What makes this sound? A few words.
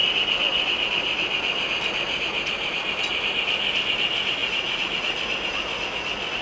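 model train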